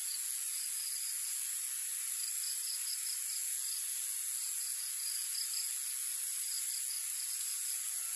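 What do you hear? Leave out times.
Evening insect chorus: a steady, high-pitched shrill drone.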